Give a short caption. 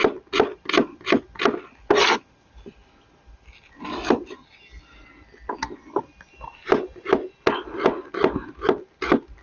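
Wide-bladed kitchen knife slicing shallots on a wooden cutting board.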